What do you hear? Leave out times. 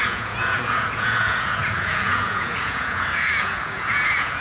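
Crows cawing, call after call in short harsh bursts, several birds overlapping.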